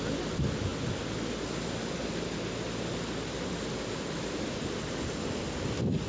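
Steady rush of a fast mountain river's whitewater rapids. A brief low thump comes about half a second in and another near the end.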